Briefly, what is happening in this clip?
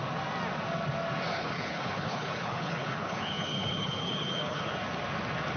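Stadium crowd noise during play: a steady din of many voices from the stands.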